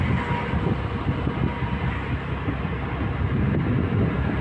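Steady road and wind noise of a moving vehicle, with irregular low buffeting of wind on the microphone.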